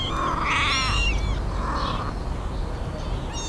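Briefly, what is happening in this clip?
Kittens mewing in a string of short, high-pitched calls.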